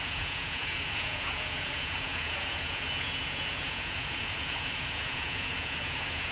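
A steady, loud mechanical drone: an engine's low rumble under an even hiss, holding level throughout.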